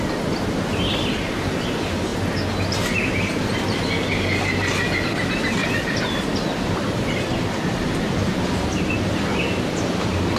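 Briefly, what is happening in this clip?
Outdoor ambience: scattered bird chirps over a steady low hum.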